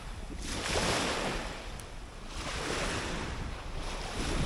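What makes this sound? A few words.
waves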